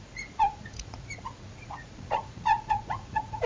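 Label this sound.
marker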